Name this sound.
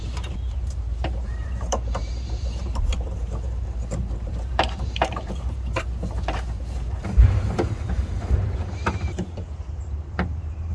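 screwdriver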